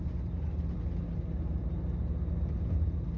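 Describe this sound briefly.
Steady low rumble of a road vehicle heard from inside while it drives along a highway: engine and tyre noise.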